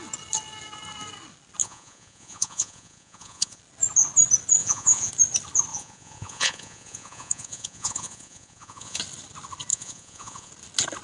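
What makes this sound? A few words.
chicken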